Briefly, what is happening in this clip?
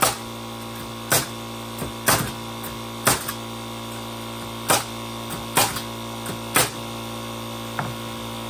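Pneumatic framing nailer driving 10-penny common nails into pine 2x lumber.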